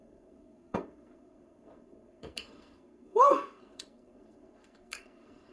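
Close-miked eating sounds: scattered sharp clicks and wet smacks, with one louder, short pitched slurp about three seconds in, over a steady low hum.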